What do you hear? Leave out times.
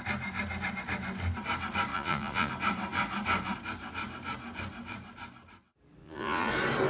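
A coarse wood rasp is worked in steady back-and-forth strokes across a wooden hammer-handle blank held in a vise, shaping the new handle.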